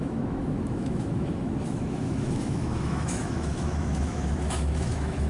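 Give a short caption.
Cabin noise of a Hess Swisstrolley 3 articulated trolleybus under way: steady road rumble with a low electric drive hum that drifts up and down in pitch, and scattered light clicks and rattles.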